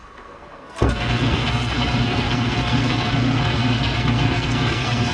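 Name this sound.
lathe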